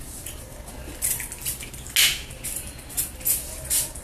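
Hand-pump spray bottle misting onto hair: several short hisses, the loudest, about halfway in, starting with a sharp click of the trigger. The trigger is stiff and hard to work.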